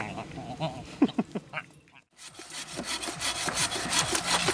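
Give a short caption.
A string of short yelping, bleating animal-like calls from a person on all fours imitating an animal.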